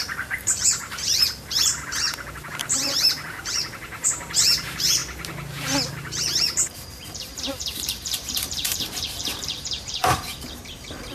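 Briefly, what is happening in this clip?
Knife striking a wooden chopping board while cutting fish: about half a dozen sharp knocks.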